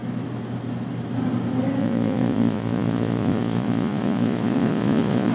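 Low, steady background rumble that grows gradually louder, with no clear events in it.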